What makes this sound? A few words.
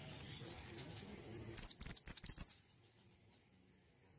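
minivet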